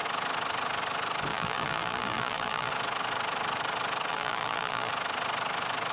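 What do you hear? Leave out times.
2011 Ford Ranger's 3.0-litre four-cylinder turbo-diesel idling steadily, heard close up under the open bonnet.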